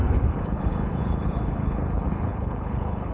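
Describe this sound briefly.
Hero Splendor motorcycle's single-cylinder four-stroke engine running steadily at cruising speed, with wind and road noise.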